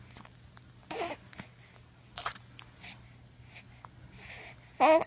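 Baby babbling in three short bursts, about a second in, around two and a half seconds, and loudest just before the end, with small wet mouth clicks in between as it sucks on its fingers.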